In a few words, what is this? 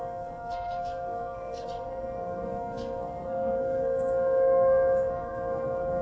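siren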